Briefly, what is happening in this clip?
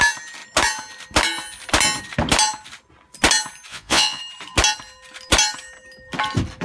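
A cowboy action shooting stage: a string of gunshots from a shotgun and a rifle, with the ringing of struck steel targets after many of them.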